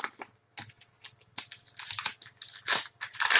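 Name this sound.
card pack wrapper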